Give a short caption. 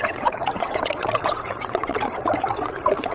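Shallow river water running over stones beneath edges of ice: a steady gurgle made of many small, quick splashes, with no pauses.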